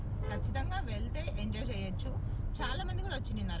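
A woman talking over the steady low rumble of a moving car, heard from inside the cabin.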